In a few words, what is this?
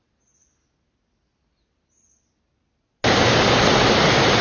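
river rapids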